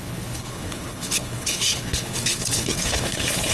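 Reformed chalk crushed by hand in water in a glass dish: wet crackling and crunching, with a few sharp knocks against the glass. It starts about a second in, after a low steady hum.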